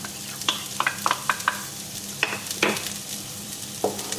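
Diced chorizo and chopped onion sizzling in a hot non-stick frying pan with no added oil, the chorizo's own fat frying them, with frequent sharp crackles and pops over a steady hiss.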